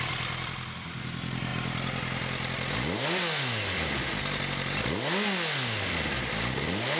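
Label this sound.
motorcycle exhaust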